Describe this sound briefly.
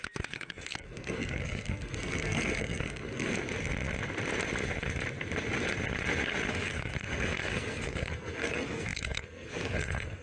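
Norfolk Southern freight train running directly over a GoPro on the rail.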